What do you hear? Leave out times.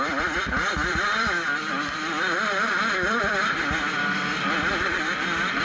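Yamaha YZ85 two-stroke dirt bike engine under throttle on a dirt track.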